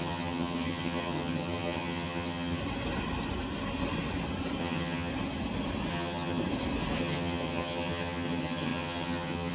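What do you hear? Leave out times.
Covered hopper cars of a grain train rolling steadily past at a grade crossing: the continuous deep rumble and rattle of steel wheels on the rails.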